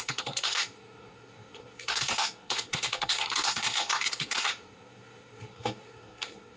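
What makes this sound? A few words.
computer keyboard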